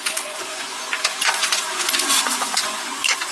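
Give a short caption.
Light clicks, taps and metallic clinks of hand work at a workbench, including a metal tin being handled and opened, scattered irregularly over a faint steady hum.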